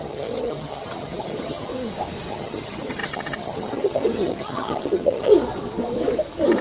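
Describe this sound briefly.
Domestic pigeons cooing softly.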